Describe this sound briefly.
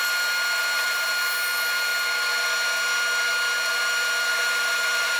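Band saw running steadily as its blade cuts horizontal slices off a log fed on a sliding carriage.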